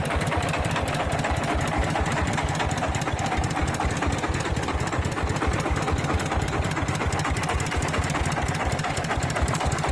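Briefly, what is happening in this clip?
Old diesel engine of a mobile rice-mill vehicle running with the steady, rapid thumping beat of an old diesel.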